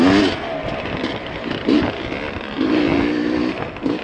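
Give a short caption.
Dirt bike engine revving up and down over and over as it is ridden along a rough trail, with knocks and rattles from the bike working over the bumpy ground.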